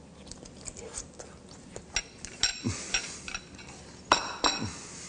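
Chopsticks clinking against a soup bowl: a scatter of sharp clinks, the loudest two about two and a half and four seconds in, each with a brief high ring.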